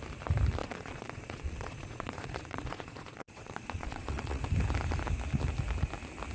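Rain falling, a dense irregular patter of drops.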